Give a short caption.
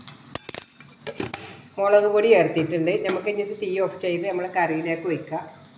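Hot oil sizzling in a small pan of tempering for fish curry.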